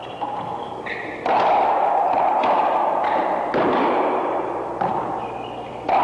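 Racquetball rally on an indoor court: the ball is struck by racquets and smacks off the walls and floor, sharp cracks every second or so, with short high squeaks in between.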